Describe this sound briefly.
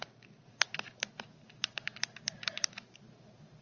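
Buttons on a mobile phone's keypad being pressed by thumb, a quick run of about twenty plastic clicks in three bursts, dialling a number.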